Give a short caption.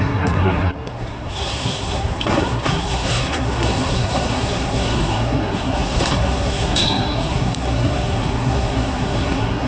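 A BMX bike rolling over tiled paving: a steady hiss of tyre and street noise with a few sharp clicks.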